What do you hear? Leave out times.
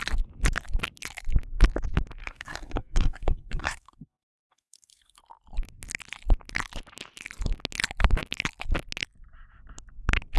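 Close, wet mouth sounds of 'ear eating' ASMR made right at a binaural microphone: dense tongue clicks, lip smacks and moist crackles.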